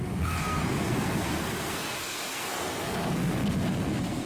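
Jet truck's jet engine running with its afterburner lit during a drag-strip run: a loud, steady rumbling roar.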